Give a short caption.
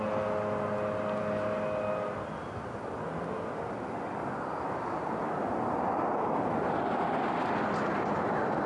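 Outdoor ambience with a distant engine.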